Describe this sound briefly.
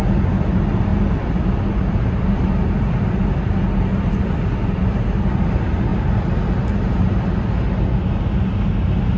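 Steady low rumble of a car's tyre and engine noise at highway speed, heard from inside the cabin.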